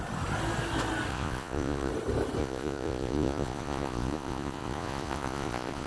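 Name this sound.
motorcycle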